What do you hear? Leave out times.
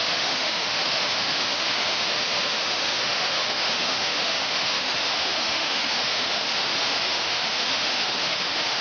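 Rapids of the Kettle River in flood after heavy rain: a steady rushing of whitewater over rock ledges, unchanging throughout.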